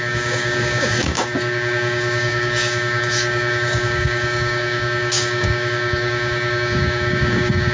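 A steady electrical hum made of several even tones, with a couple of short clicks and some faint rustling.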